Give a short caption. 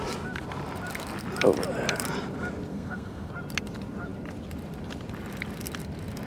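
Geese honking.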